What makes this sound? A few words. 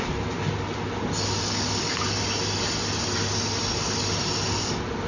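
water tap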